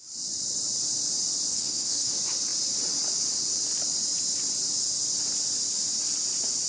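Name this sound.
insects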